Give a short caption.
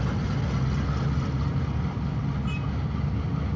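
Diesel engine of a CC 201 diesel-electric locomotive running as it shunts a rake of freight wagons.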